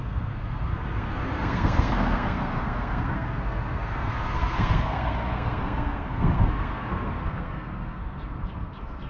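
Cars passing on the road, their tyre and engine noise swelling about one and four seconds in over a low rumble of wind on the microphone. About eight seconds in, a pedestrian crossing's audible signal starts up with a rapid series of short falling chirps, the sign that the walk light has turned green.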